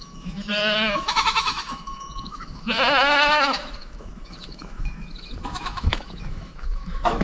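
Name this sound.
livestock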